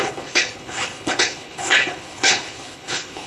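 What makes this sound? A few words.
scissors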